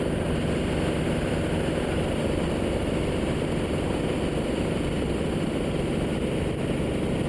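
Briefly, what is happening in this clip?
Rotax 503 two-cylinder two-stroke engine of a Quicksilver GT400 ultralight running steadily in flight, with air rushing past.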